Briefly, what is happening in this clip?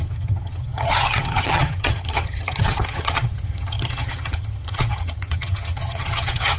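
Foil hockey-card packs being torn open by hand, with wrappers crinkling in several spells and a few sharp taps and clicks in between.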